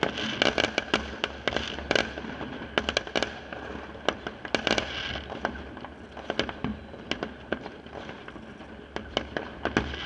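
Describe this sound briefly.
Fireworks going off all around a neighbourhood: a continuous barrage of bangs with no break, a few loud and sharp, many fainter and further off.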